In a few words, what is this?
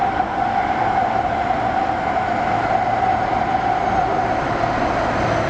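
subway train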